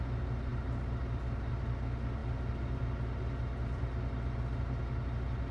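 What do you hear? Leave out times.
DAF DB250 double-deck bus's diesel engine idling steadily.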